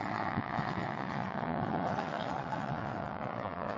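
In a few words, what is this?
road traffic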